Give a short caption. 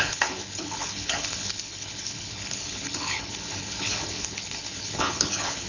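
A metal spoon stirring onions, garlic and green chillies frying in oil in a non-stick kadhai: a steady sizzle with irregular scrapes and taps of the spoon against the pan.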